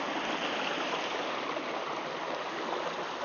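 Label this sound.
waterfall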